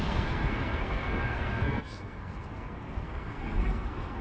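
City street ambience: a steady low rumble of traffic and outdoor noise with a few faint steady tones. About one and a half seconds in, it cuts abruptly to a quieter, steady background hum.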